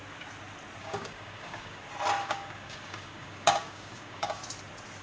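Chopped wet spinach pushed by hand from a steel plate into a metal cooking pot, with a few light clinks and knocks of metal on metal, the sharpest just before three and a half seconds in.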